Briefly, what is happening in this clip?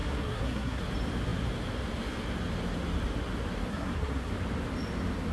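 Steady road traffic noise, a continuous low rumble with no distinct events.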